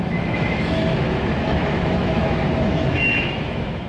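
An electric tram running along street track: a steady rail rumble with a faint whine, and a short shrill tone about three seconds in. The sound fades out at the very end.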